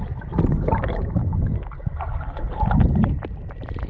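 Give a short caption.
Pool water heard from underwater as a boy swims past: muffled low rumbling and gurgling of churned water with small clicks.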